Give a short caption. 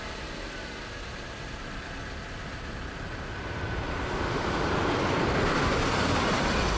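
Recorded car engine at the head of a rap track.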